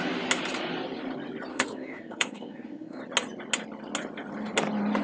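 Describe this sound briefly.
Kitchen knife slicing pieces off a galangal root on a wooden chopping board: irregular sharp clicks as the blade meets the board.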